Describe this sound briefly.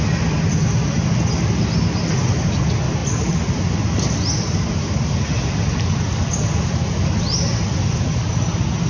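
Outdoor ambience.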